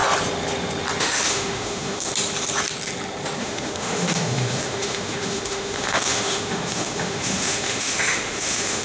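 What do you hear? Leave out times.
A metal spoon scraping, pressing and tapping through granular salt-and-sugar curing mix in a thin plastic tray, packing it over pork loin. Irregular gritty scrapes and sharp clicks.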